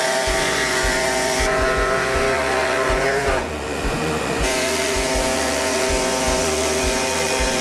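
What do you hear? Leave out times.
Small handheld electric power tool cutting: a steady buzzing whine whose pitch sags a little under load.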